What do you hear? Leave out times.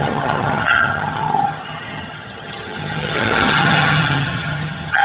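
A dog barking.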